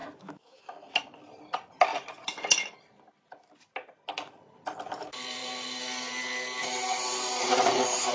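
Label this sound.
power tool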